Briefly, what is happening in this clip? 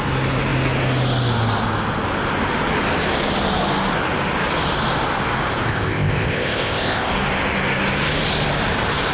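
Road traffic: cars driving past one after another, tyre noise and engine hum swelling and fading.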